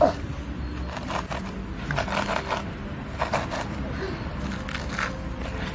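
Plastic toy shovel scraping and scooping sand in short irregular strokes, with faint children's voices.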